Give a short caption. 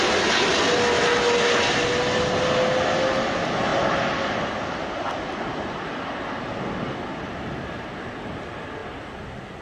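Boeing 777 airliner's twin jet engines on final approach: a rushing roar with a steady whine that swells as the aircraft passes close, sinks a little in pitch.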